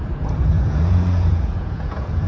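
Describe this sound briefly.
A car driving past.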